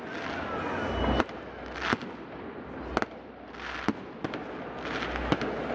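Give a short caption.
Aerial fireworks bursting in quick succession: many sharp bangs with crackling between them, and a few heavier low booms.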